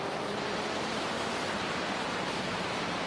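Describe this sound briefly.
Steady rush of wind noise over the microphone of a moving motorbike, with the motorbike's engine faintly audible beneath it, its pitch drifting up and down a little.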